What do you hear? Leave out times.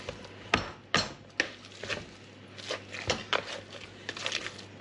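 Metal potato masher mashing cooked potato in a plastic mixing bowl: repeated irregular knocks and thuds against the bowl.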